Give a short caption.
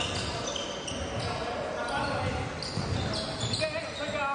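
Basketball game on a hardwood court: the ball being dribbled and bouncing, with players' indistinct calls, all echoing in a large hall.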